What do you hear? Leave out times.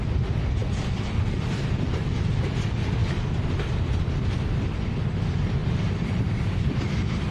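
Freight train cars rolling steadily past: a continuous low rumble of steel wheels on rail, with irregular clicking as the wheels cross rail joints.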